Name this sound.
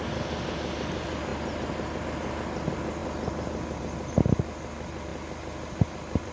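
wind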